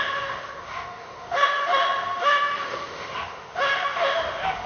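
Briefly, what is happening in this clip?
Finnish spitz barking over and over in quick runs of short, high barks. This is the steady treeing bark with which a bird-dog spitz marks game it has put up a tree.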